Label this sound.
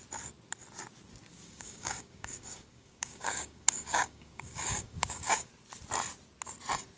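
chalk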